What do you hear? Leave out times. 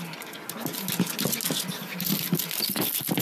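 Shih Tzu puppy scampering about, its claws making quick, irregular taps and scratches on the floor.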